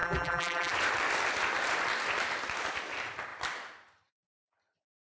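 Audience applauding, a dense patter of many hands clapping that stops about four seconds in.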